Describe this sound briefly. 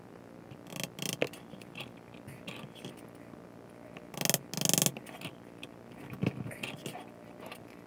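Brass-headed fret hammer tapping freshly glued stainless steel frets down into a maple fretboard.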